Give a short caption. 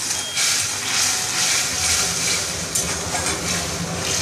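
Boiled jute leaves and their liquid sizzling in hot mustard oil in a wok: a loud frying hiss that slowly dies down. A metal spatula scrapes and clicks against the pan as the leaves are stirred.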